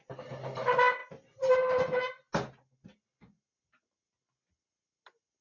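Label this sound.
horn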